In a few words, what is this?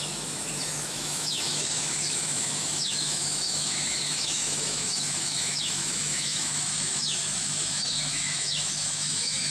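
songbird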